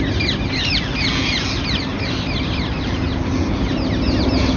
Garden of Remembrance, London Borough of Lewisham, London, UK - Ring-necked Parakeet roost quietening as night falls
As darkness falls the parakeets quieten down. There is still a lot of flying around but less screeching and squawking.
14 August 2013